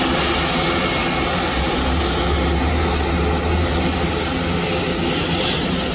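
Airbus A400M's four turboprop engines and eight-bladed propellers running loud and steady as the aircraft rolls along the runway, a deep propeller drone with a few steady low tones. The low drone swells about one and a half to three and a half seconds in.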